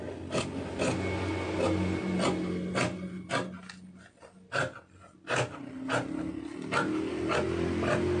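Scissors snipping through Chantilly lace along a paper pattern: a steady run of short crisp cuts, roughly two a second, with a brief pause about four seconds in.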